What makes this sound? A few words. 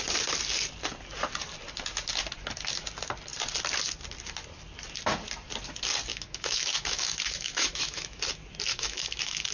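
foil wrapper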